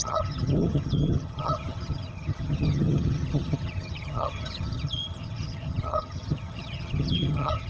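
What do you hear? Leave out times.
Outdoor nature recording.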